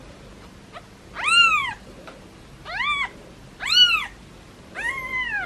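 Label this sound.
kitten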